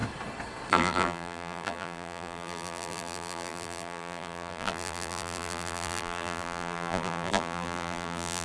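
Chopped bacon frying in oil in a pan over a gas burner, a steady sizzle and hiss, with a few sharp knocks of the pan and utensils and two short runs of fast ticks.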